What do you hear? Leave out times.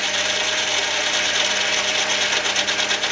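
Metal lathe running with a steady hum and whine while a hand file rasps against a small 1045 steel pin spinning in the collet chuck, breaking its hard corners.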